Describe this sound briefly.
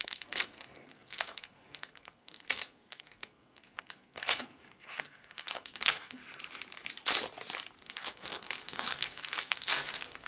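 Foil wrapper of a Pokémon TCG Brilliant Stars booster pack crinkling and tearing as it is opened by hand, in irregular sharp crackles.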